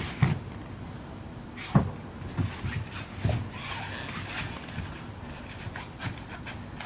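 Two dancers' bodies, hands and bare feet thudding and sliding on foam floor mats, with their breathing. The thumps come irregularly, and the loudest lands a little under two seconds in.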